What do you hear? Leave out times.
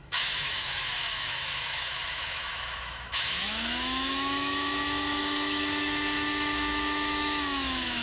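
Used 430 W, 100 V electric hand planer run without a load.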